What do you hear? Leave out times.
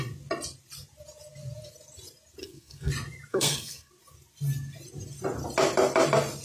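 Slotted spatula scraping and knocking against a nonstick frying pan as a thick dried-fish and tomato mash is stirred, in irregular strokes.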